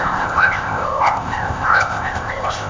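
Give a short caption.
A flock of geese honking, with many short calls overlapping in a steady, continuous chorus.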